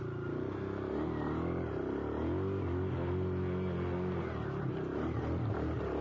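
Trail motorcycle engine running under throttle, its note rising and falling as the rider works the throttle.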